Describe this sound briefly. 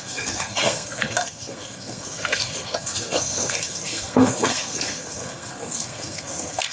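Irregular clicks, taps and light metallic clinks of hand tools and plastic fittings being worked on the intake side of a 1.9 MultiJet diesel engine during disassembly.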